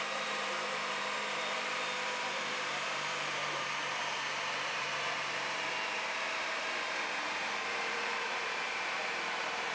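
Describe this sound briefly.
Duramax 6.6-litre V8 turbodiesel pickup running hard on a chassis dyno: a loud, steady mechanical din with a high whine that slowly falls in pitch.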